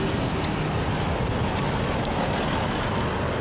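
Steady road traffic noise from passing cars and motor scooters, with no single vehicle standing out.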